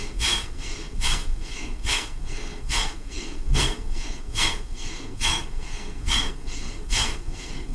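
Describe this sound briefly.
A woman doing Kapalabhati (breath of fire) breathwork: quick, forceful exhales through the nose, each snapped out by the belly, with passive inhales between, in a steady, even rhythm.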